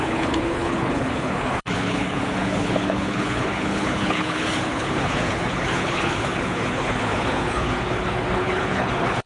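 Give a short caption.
Steady low drone of running diesel engines from fire apparatus, with a rumbling noise bed; the drone changes abruptly several times.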